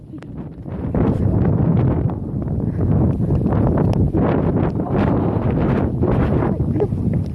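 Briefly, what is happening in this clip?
Loud handling noise: jacket fabric rubbing and brushing over the camera's microphone as it is carried on the move, with some wind on the microphone.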